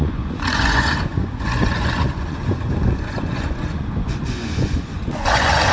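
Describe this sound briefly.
GTT tracked amphibious vehicle's engine running under load as it churns through icy slush and water, with bursts of loud rushing, splashing noise.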